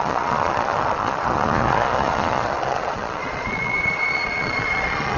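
2006 Yamaha FZ6 motorcycle under way, with wind and tyre noise heaviest at first while crossing cobbles. About three seconds in, its brakes give a steady high squeal lasting about two seconds as the bike slows.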